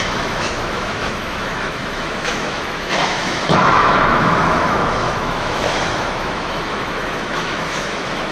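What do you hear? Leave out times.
Ice hockey play: skate blades scraping steadily over the ice.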